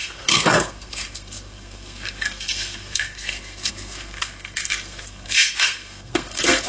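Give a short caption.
A thin metal screwdriver prying and scraping at the white plastic housing of an IKEA LEDARE LED bulb, with irregular sharp clicks and short scrapes as pieces of the plastic crack off.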